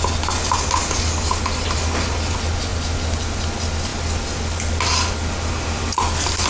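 Wooden craft stick scraping and tapping against a plastic cup as thick acrylic paint is scraped out, with a few light clicks near the start and short scrapes near the end. A steady low hum runs underneath.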